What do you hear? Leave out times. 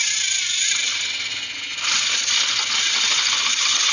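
Small battery-powered toy train motors running with a steady high whirring buzz, two plastic toy engines driving against each other on plastic track. After an abrupt cut the whirring goes on more quietly.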